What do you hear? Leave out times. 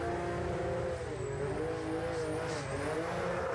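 Turbocharged drag car engine held at high revs for a burnout.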